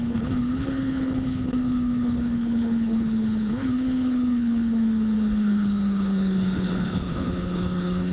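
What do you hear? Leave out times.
Kawasaki Ninja ZX6R inline-four engine running under way, heard from the rider's seat with wind rush over the microphone.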